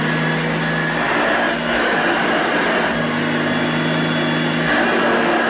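1981 Hoover Junior U1104 upright vacuum cleaner running while pushed back and forth over a rug, its beater bar beating the carpet. The motor hum shifts in pitch every couple of seconds with the strokes.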